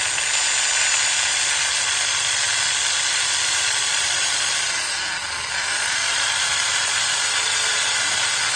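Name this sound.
electric drill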